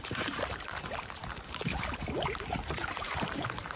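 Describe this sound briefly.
Small rowing boat on a lake: irregular water splashes and drips.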